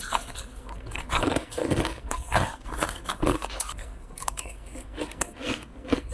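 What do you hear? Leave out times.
Ice coated in dry buckwheat powder being bitten and chewed close to a clip-on microphone: a dense run of short, crisp crunches and crackles.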